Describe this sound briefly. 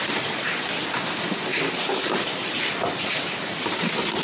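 Kittens' claws and paws scrabbling on a woven wicker basket: faint, scattered light scratches and taps.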